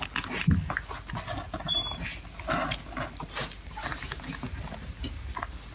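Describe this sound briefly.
Newborn Bedlington terrier puppies suckling from their mother: irregular small wet clicks and smacks.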